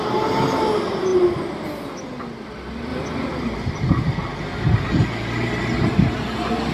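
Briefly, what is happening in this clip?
Heavy diesel machinery at work, an excavator and tipper truck loading: engines running with a pitch that shifts now and then.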